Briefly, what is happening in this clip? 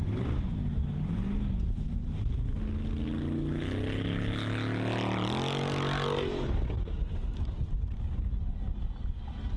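Formula Offroad hill-climb buggy's engine revving hard, its pitch repeatedly rising and falling as the throttle is worked on a steep gravel climb.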